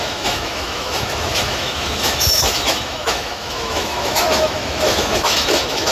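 Passenger train coach wheels clattering over rail joints and points as the train pulls out of the station: irregular sharp clacks and knocks over a steady running rumble.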